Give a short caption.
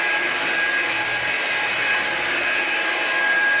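Hoover Linx BH50010 18-volt cordless stick vacuum running, sucking up coarse salt from a hardwood floor. It gives a steady high whine over a rushing hiss.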